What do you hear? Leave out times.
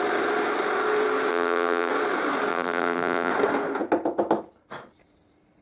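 Jigsaw mounted upside down under a table, running and cutting a 45-degree mitre through a small piece of pine fed on a crosscut sled: a steady motor buzz.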